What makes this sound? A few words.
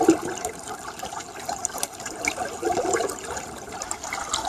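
stream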